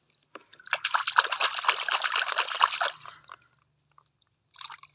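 Water splashing and trickling in a plastic tub as a hand moves through it, in two spells: one lasting about two seconds from a second in, and a shorter one starting near the end.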